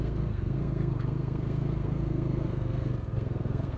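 Single-cylinder engine of a Bajaj Dominar 400 motorcycle running steadily while the bike rides along a rough gravel track, heard from the rider's seat.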